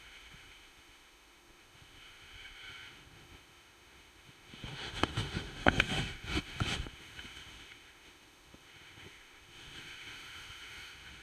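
A rider sliding down a packed, tracked ski piste: a steady scraping hiss of edges on snow, with wind on the microphone. About four and a half seconds in comes a louder, rougher stretch of about two seconds of scraping and clattering knocks.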